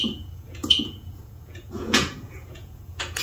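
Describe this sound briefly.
Keypad of an Advanced MxPro 5 fire alarm control panel being pressed key after key, each press giving a short high beep; the beeps come irregularly, sometimes in quick pairs or threes.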